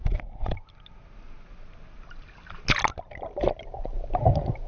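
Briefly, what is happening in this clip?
Water gurgling and sloshing around a camera held underwater, broken by scattered sharp clicks and knocks.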